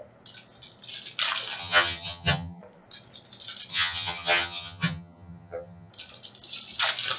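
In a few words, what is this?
foil wrapper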